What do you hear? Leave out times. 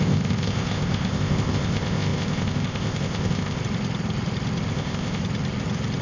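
Briggs & Stratton LO206 four-stroke single-cylinder kart engine idling steadily, with other karts idling close by.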